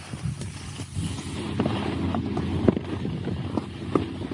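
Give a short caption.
Wind noise on the microphone of a camera carried by a skier gliding over packed snow, with the skis hissing on the snow and a few light clicks.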